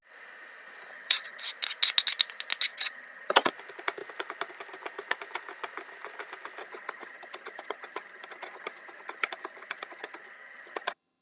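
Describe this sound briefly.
A hand in a disposable plastic glove tossing and squeezing sliced onion with chopped parsley and sumac in a bowl: rapid crackling and rustling of the glove and the onion slices.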